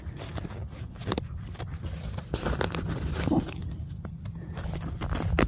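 Small clicks and rustles of fingers working a zipper slider off the end of a tent rain fly's zipper tape. There is a sharper click about one and a half seconds in, and the loudest one comes near the end.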